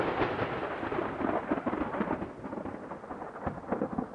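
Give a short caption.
Thunder.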